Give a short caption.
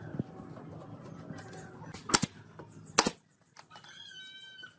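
Wooden lantern parts handled by hand.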